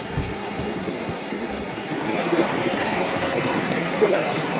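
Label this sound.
stream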